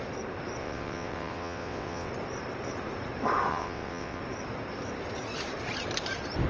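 Outdoor ambience with an insect, cricket-like, chirping in an even high-pitched rhythm over a steady hiss. A short louder call or exhale comes about halfway, a few sharp clicks come near the end, and then wind starts rumbling on the microphone.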